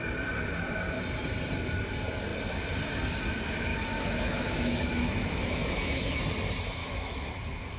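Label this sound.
train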